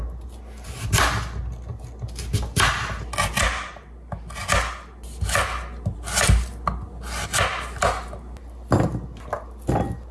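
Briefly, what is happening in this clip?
Kitchen knife chopping a kabocha squash into chunks on a wooden cutting board.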